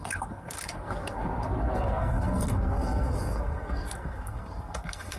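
Soft chewing and mouth sounds from eating an ice cream cone, with a few small clicks of its foil wrapper in the first second. Under it, a low rumble swells and fades over a few seconds.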